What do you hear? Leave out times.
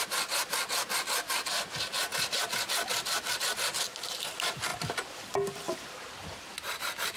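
Metal saw blade in an improvised wooden frame cutting through a barked log. It makes two runs of quick back-and-forth strokes.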